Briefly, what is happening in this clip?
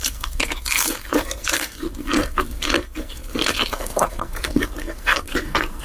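Close-miked ASMR eating sounds.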